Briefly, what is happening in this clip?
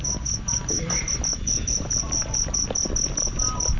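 An insect chirping steadily.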